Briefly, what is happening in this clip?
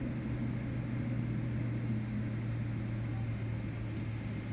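Boeing 777-200LR's GE90 turbofan engines running at idle during taxi, a steady low hum heard from inside the cabin, with a faint steady high whine over it.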